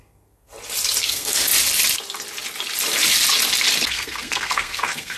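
Egg-coated bread slices (torrijas) sizzling in hot sunflower oil, starting about half a second in with a dense crackling hiss. The sizzle swells twice, then settles to a steadier, quieter fry.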